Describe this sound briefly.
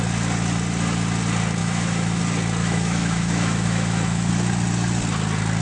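Allis-Chalmers B tractor's four-cylinder engine running steadily while the tractor is driven.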